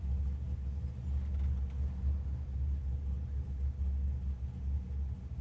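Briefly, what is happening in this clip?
A car engine idling with a steady, deep rumble.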